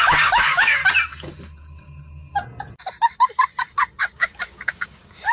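A man laughing loudly in rapid, evenly paced bursts, then a small child giggling in quick, higher-pitched bursts. It cuts off abruptly near the end.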